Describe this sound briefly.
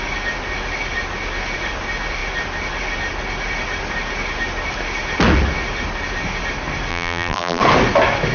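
Bowling alley din: a steady rumble of balls rolling and pinsetting machinery.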